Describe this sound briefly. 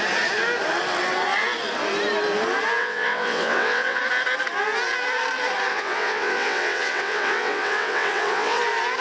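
Several crosscarts with motorcycle engines of up to 600 cc racing at once, their high-revving engines overlapping and rising and falling in pitch as they accelerate and ease off through the corners.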